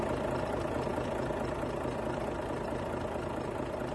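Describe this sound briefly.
Volvo FH 500 truck's 13-litre straight-six diesel engine idling steadily, heard up close at the engine bay behind the cab.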